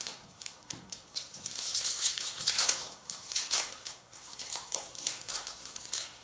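Foil wrapper of a Topps baseball card pack crinkling and crackling as it is torn open by hand, in a run of uneven bursts that are loudest about two and a half seconds in.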